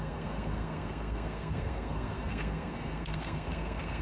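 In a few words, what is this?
machinery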